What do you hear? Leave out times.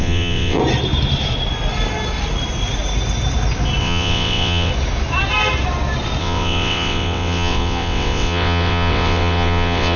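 Road traffic running over a steady low rumble, with vehicle horns tooting briefly now and then.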